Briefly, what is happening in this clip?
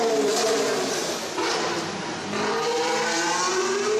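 Formula 1 race cars passing on the track, one after another, each engine note sweeping up and down in pitch as it accelerates and goes by.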